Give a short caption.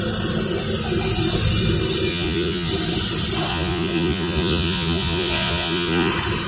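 Laser cutting machine at work, a steady rushing hiss over a low hum as the head cuts acrylic sheet.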